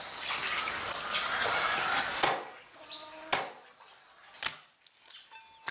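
Meat cleaver chopping through a whole hen on a wooden chopping block, taking off the head and neck. About halfway in, three sharp chops fall roughly a second apart. They follow a couple of seconds of rushing, splashy noise.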